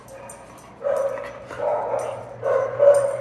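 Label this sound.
dog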